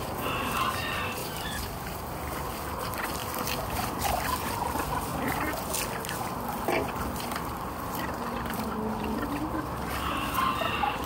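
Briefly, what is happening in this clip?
A flock of backyard chickens clucking and calling softly here and there while they feed, with a few sharp clicks.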